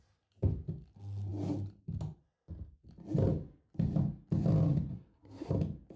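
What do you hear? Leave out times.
Electric drill driving screws to fix a plastic security lock back onto a uPVC door frame: a few faint handling clicks.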